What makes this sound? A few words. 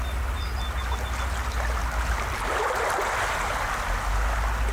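waves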